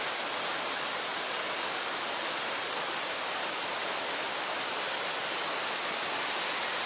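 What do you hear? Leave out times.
Small waterfalls and cascades on a rocky mountain stream: a steady, unbroken rush of falling and tumbling water.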